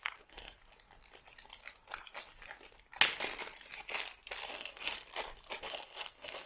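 Small clear plastic packing bag crinkling and crackling as hands handle and open it, with a sharper crackle about three seconds in.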